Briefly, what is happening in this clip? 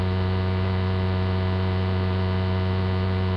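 Steady electrical mains hum on the audio feed: a low, unchanging buzz with many evenly spaced overtones and no other sound.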